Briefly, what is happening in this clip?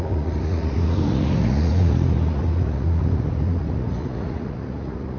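City street traffic.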